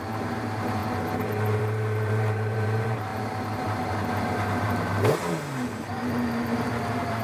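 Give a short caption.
Tojeiro Jaguar's Jaguar XK straight-six racing engine, heard from the open cockpit, running hard under load, its pitch stepping down at each gear change.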